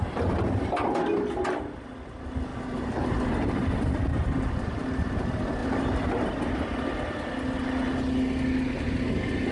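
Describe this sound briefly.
Recycling lorry running, a steady engine hum with several sharp knocks and clatters through it.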